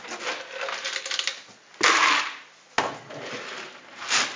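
Crunching and rustling in a bucket of dry feed as a child buries her face in it and munches fast, like a horse gobbling its food. Loud scrunching bursts come about two and three seconds in.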